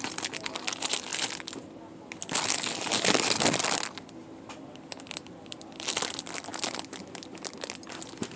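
Crinkling of plastic packaging being handled, in several bursts of crackling, the loudest lasting about a second and a half from about two and a half seconds in.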